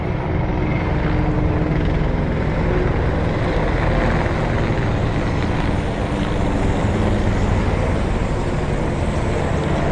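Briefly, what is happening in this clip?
Several helicopters flying over together.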